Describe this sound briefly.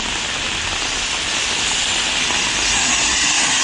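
Heavy rain on a wet city street, a steady hiss of rain on the pavement with scattered drips.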